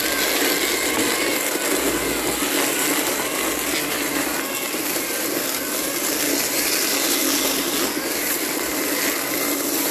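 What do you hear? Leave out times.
Landxcape LX790 robotic lawn mower running, its motors driving it and its blade cutting through tall, wet grass and weeds, with a faint wavering motor whine over a steady rushing noise.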